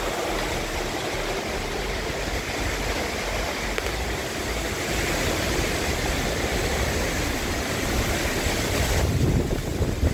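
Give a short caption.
Hurricane wind blowing steadily through trees, with gusts buffeting the phone's microphone as a low rumble.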